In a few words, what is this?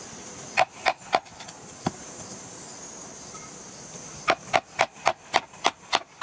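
wood chopping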